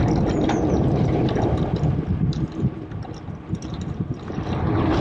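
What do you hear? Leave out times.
Riding noise from an e-bike rolling along an asphalt street: a steady rush of tyre and air noise with frequent small rattles and clicks from the bike.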